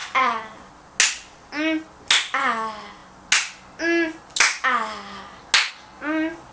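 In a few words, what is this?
voice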